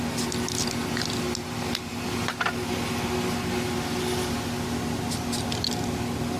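Rust-Oleum camouflage spray paint hissing from an aerosol can in several short spurts, with a few sharp clicks between them. A steady low hum runs underneath.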